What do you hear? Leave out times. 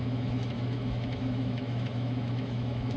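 Lincoln AC-225 arc welder humming steadily under load while stick welding, fed from a 12-volt battery bank through a 220-volt power inverter, with a faint irregular crackle from the arc.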